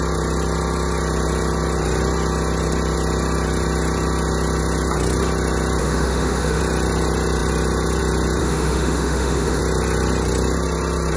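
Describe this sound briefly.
Small gas engine of a hydraulic log splitter running steadily, driving the pump while the ram pushes logs through the wedge.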